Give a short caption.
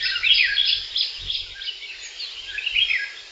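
Several small birds singing and chirping over one another, with a fast high trill that comes back a few times.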